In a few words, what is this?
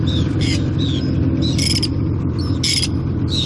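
gull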